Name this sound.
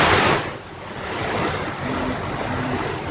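wind and rain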